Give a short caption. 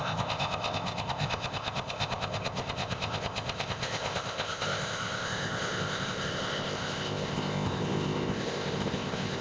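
Small gas engine of a Woodland Mills HM122 portable bandsaw mill running steadily at working speed.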